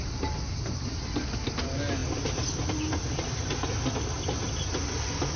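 Carriage of the narrow-gauge Pelion railway running along the track: a steady low rumble with frequent short clicks and rattles from wheels and rails, heard from the carriage's open end platform.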